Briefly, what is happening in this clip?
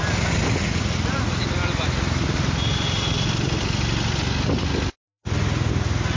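Wind buffeting the microphone over road and engine noise from a vehicle moving along a street, with a low, gusty rumble.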